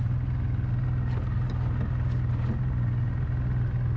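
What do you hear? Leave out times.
Tiller-steered outboard motor running steadily as the skiff moves across the water, a steady engine hum.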